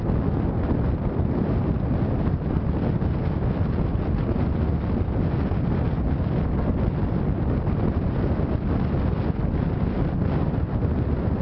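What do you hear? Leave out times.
Steady wind buffeting the microphone of a camera on a moving motorcycle, with the rumble of the ride underneath.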